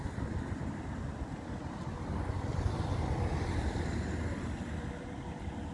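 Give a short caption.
Wind rumbling on the microphone over street traffic noise, with a tram passing in the distance.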